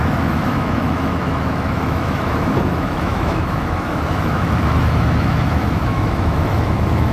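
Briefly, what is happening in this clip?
Komatsu crawler bulldozer's diesel engine working steadily as the dozer pushes soil.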